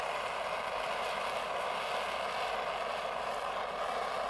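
Handheld blowtorch burning with a steady, even hiss.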